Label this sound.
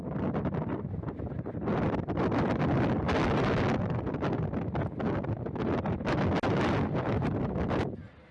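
wind noise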